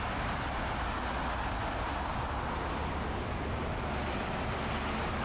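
Steady rumble of road traffic passing along a busy city street, with no single vehicle standing out.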